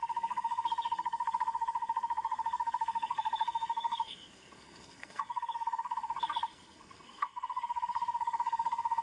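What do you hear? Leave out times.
Takur bukit barbet calling.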